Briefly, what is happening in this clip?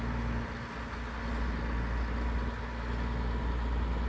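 A vehicle engine running steadily.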